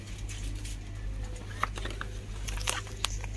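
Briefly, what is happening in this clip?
Scattered light clicks and plastic-like rustling over a steady low hum of the store.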